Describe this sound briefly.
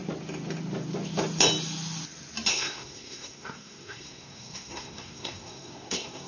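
Potato papad deep-frying in hot oil in a metal kadhai: a steady sizzle, with a slotted spoon clicking and scraping against the pan now and then.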